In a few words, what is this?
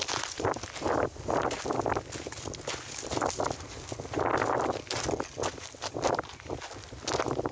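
footsteps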